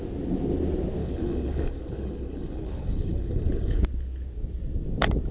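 Wind and handling rumble on a moving camera's microphone; from about five seconds in, a quick run of about seven sharp pops, three or four a second.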